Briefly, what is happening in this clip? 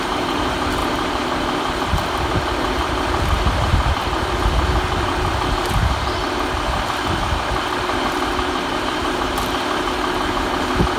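Class 150 Sprinter diesel multiple unit standing with its underfloor Cummins diesel engines idling: a steady hum.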